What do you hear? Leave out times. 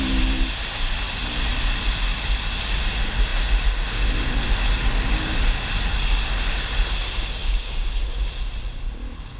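Husqvarna FE 450 single-cylinder four-stroke enduro engine running hard at speed, heard from the bike, with a steady rush of wind on the microphone.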